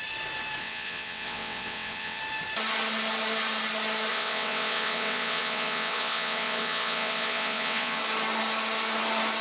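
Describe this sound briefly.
A hand-held random orbital sander sands a hickory handle.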